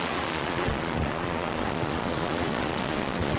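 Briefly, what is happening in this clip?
Whitewater rapids rushing loudly and steadily around a boat, a dense roar of churning water.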